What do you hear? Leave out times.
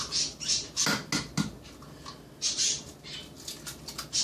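Eggs being cracked at the rim of a glass blender jar and their shells broken apart by hand: a string of short crunching shell sounds.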